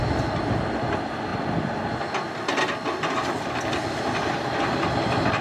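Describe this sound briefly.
Self-propelled maintenance-of-way train working on the track: its engine runs steadily, with a steady high whine and scattered clicks and clanks from the wheels and cars.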